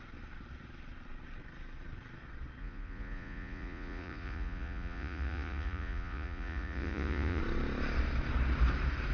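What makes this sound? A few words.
motorcycle engine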